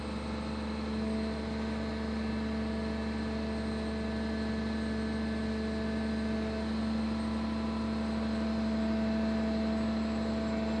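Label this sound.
crane engine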